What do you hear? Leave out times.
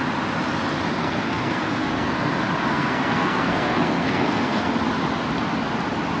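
City street traffic: a steady wash of tyre and engine noise from cars passing on the road.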